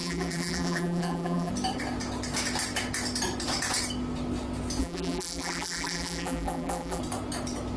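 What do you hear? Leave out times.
Batter stirred by hand in a bowl, the utensil clicking and scraping against the bowl in quick bursts that stop and start, to break up lumps.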